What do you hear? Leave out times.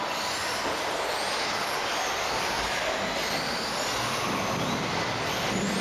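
Several electric radio-controlled off-road buggies, such as the Associated B4, racing together. Their motors and gears whine, rising and falling again and again as the cars accelerate and brake, over a steady hiss.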